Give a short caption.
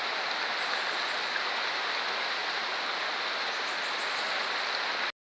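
Shallow, rocky river rushing over stones, a steady rushing of water.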